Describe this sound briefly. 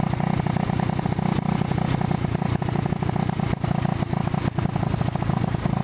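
Motorcycle engine running as it is ridden along, its note rising and falling a few times with the throttle.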